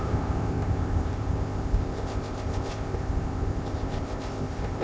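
A steady low rumble, with the faint rubbing of a paper shop towel wiping the plastic sensor base clean with alcohol and a short sharper scrape near the end.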